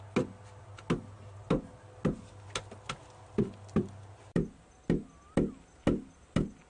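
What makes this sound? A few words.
bamboo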